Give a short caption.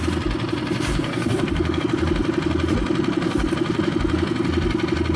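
Outboard motor on an inflatable boat running steadily, a constant pulsing engine drone.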